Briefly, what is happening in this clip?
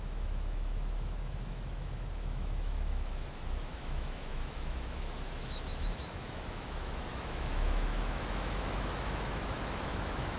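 Steady rushing noise with an unsteady low rumble, like wind buffeting the microphone.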